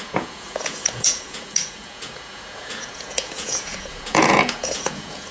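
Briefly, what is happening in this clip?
Handling noise from an aluminium flashlight being opened and loaded with two rechargeable cells: scattered clicks, knocks and rattles of the metal cells, the tail cap and a plastic cell tube on a wooden table.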